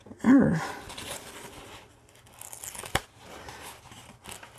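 Clear plastic release film on a diamond painting canvas crinkling and rustling under the hands as it is smoothed and lifted, with a sharp click about three seconds in. A short voiced sound about half a second in is the loudest thing.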